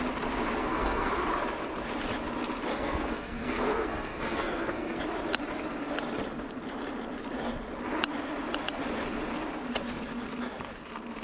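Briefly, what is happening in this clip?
29er mountain bike rolling fast down a dirt singletrack: a steady rush of tyre and wind noise, with the bike rattling and small clicks and knocks as the wheels go over roots and rocks.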